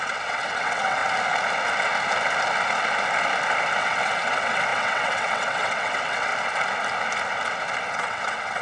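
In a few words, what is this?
applause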